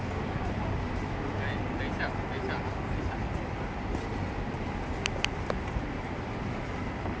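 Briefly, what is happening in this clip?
Steady city street background noise, mostly a low rumble.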